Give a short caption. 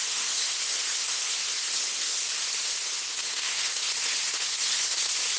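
Running noise of an N-gauge KATO E4 series Shinkansen model train on the layout track: a loud steady hiss with a faint humming tone from the motor.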